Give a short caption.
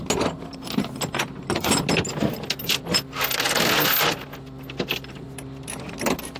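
Steel load chains clanking and rattling.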